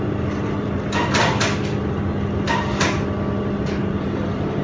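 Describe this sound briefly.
Steady hum of an idling Brother industrial sewing machine.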